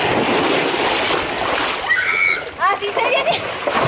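Water splashing and rushing as a rider comes down a water slide into a pool, starting suddenly. In the second half, short high-pitched calls from a voice sound over the water.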